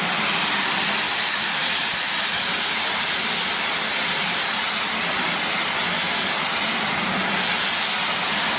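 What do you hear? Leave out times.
High-pressure car-wash washer jet spraying from the wand onto wet concrete: a loud, steady hiss.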